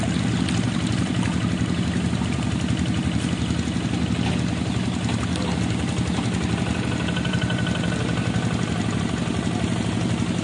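A small engine running steadily with a fast, even putter.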